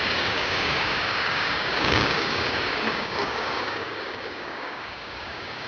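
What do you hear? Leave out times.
RS-25 liquid-hydrogen/liquid-oxygen rocket engine firing at full power, a loud steady rushing noise.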